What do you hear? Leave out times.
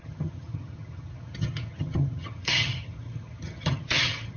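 Kitchen knife cutting peeled sweet potato into bite-size pieces on a wooden cutting board.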